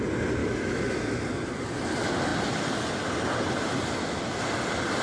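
Steady rush of a ship's bow wave breaking and spraying along the hull while the ship is under way, turning hissier about one and a half seconds in.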